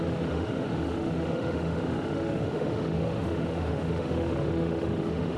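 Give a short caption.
Humidification plant running, with its rotary drum air filter turning: a loud, steady machine drone and rush of moving air.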